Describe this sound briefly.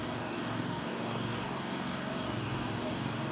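Ferris zero-turn mower's engine running steadily while the mower is driven a short way.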